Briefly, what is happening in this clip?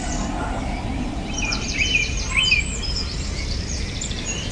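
Several birds singing at once, a dawn chorus of overlapping whistled phrases and rapid trills. A few sharp clicks or knocks cut in.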